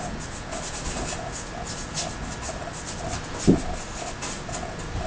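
Bristle brush scrubbing oil paint onto a painting panel in quick short strokes, a rapid scratchy brushing about four strokes a second.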